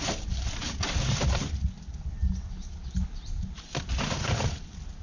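Plastic bags and rubbish rustling and crinkling in three spells as a mantled guereza (black-and-white colobus monkey) rummages through a bin for leftovers.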